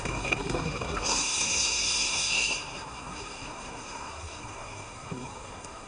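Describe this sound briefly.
Scuba breathing heard underwater.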